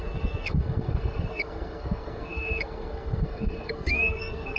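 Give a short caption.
Peregrine falcon chicks begging as they are fed.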